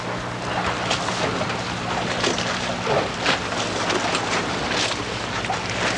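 Wind buffeting the microphone and water washing past a boat's hull on open water, with a steady low hum underneath.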